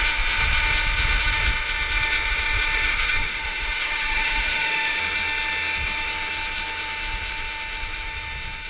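Truck camper jacks lowering the camper toward the truck bed: a steady mechanical gear whine over a low rumble. It drops a little in level about three seconds in and fades toward the end.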